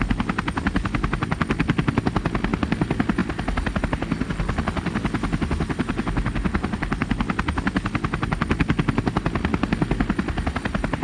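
Helicopter rotor blades chopping in a steady, rapid beat, many pulses a second, without letup.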